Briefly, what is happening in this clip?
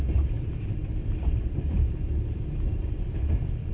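Passenger train running at speed, a steady low rumble of wheels on rail heard from inside the carriage.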